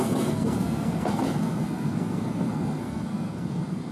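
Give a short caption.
Passenger coaches of an Indonesian KAI train running past, their wheels clicking rapidly over the rail joints.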